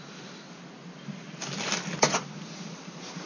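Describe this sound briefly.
Light clicks and rustles of handling.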